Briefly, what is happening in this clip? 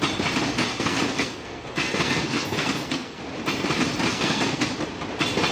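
Indian Railways passenger coaches rolling past on the track.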